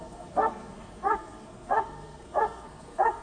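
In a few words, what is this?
dog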